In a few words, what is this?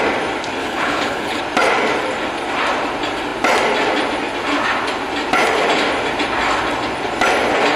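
pile driver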